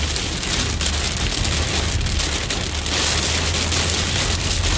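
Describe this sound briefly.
Heavy rain beating on a moving car's roof and windshield, heard from inside the car, a steady dense hiss with a constant low rumble underneath.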